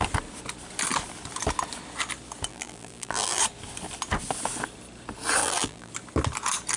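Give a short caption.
Cardboard trading-card hobby boxes handled and their shrink wrap cut with a box cutter: scattered clicks and taps.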